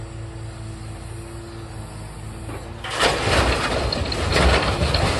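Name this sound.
grab crane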